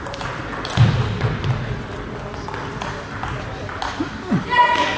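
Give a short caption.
Table tennis rally: the celluloid ball clicking off bats and the table, over voices in the hall.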